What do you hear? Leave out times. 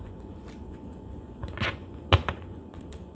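A deck of playing cards being shuffled by hand.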